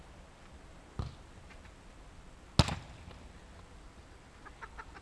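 Two thuds of a football being struck on the pitch, the second, just under three seconds in, much louder and sharper than the first.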